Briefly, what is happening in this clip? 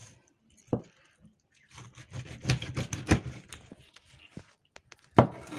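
Kitchen knife sawing through the neck of a whole sea bass to take the head off: irregular scraping, cutting strokes with a few sharp cracks as the blade goes through the bone.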